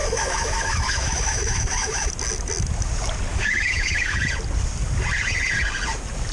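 Wind buffeting the action-camera microphone, with a Shimano Twin Power C3000 spinning reel being wound in short spells as a hooked fish is played; the winding comes in stretches of about a second from around the middle onward.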